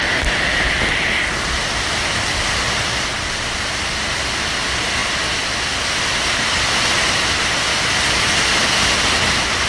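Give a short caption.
Heavy rain pouring steadily, a dense, even hiss.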